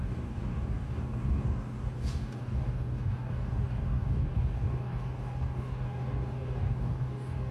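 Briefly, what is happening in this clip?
Isuzu Cubic KC-LV380N bus's V8 engine with the exhaust brake engaged on a continuing downhill, a loud steady low drone heard from inside the cabin.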